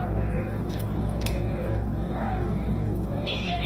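Light clicks and scrapes of a metal fork against a small jar of pickled jalapeño slices and a plate, over a steady low hum.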